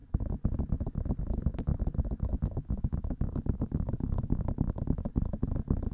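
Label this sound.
ear tapping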